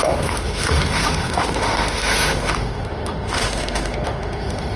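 A large mrigal carp being cut on a boti blade: scattered crunches, cracks and knocks as the blade goes through flesh and bone and the fish is shifted on the sack beneath it, the loudest knock just past half a second in.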